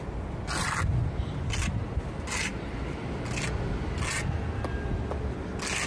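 A steel trowel scraping cement plaster across a rough concrete-block wall in short strokes, one every second or so, as pitted patches of the wall are filled and smoothed.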